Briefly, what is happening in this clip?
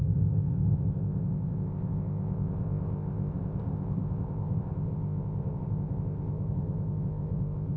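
Tyre and road noise of a Tesla Model 3 Highland RWD on Michelin e-Primacy tyres, heard inside the cabin at speed: a steady low rumble.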